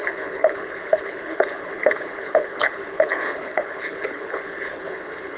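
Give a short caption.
A Dalmatian mother licking her newborn puppies.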